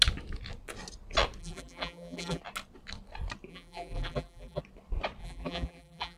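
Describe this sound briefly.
Close-miked chewing as a man eats okra dipped in soy-calamansi dipping sauce: many short, irregular wet clicks and crunches from the mouth.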